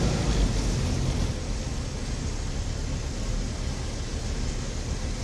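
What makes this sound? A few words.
aircraft engine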